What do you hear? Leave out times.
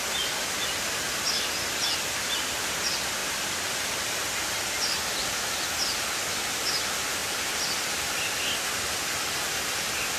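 Steady rush of a mountain waterfall and stream falling over rock.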